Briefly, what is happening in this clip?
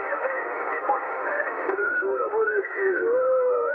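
A distant station's voice received in single sideband on a Yaesu FT-450 transceiver on CB channel 27 (27.275 MHz): thin, narrow and hard to make out under steady hiss.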